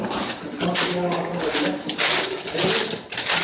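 Footsteps crinkling on plastic drop cloths over the floor, with a sharp crackle a little past halfway. A low, hum-like voiced sound comes about a second in and briefly near the end.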